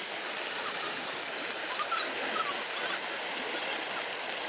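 Swollen, muddy floodwater rushing through a concrete culvert, a steady, even rushing noise.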